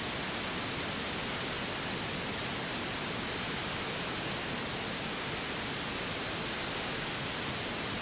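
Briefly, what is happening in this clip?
Stereo white noise, a loud, steady, even hiss that never changes: the Ganzfeld stimulus that floods hearing with uniform, featureless sound.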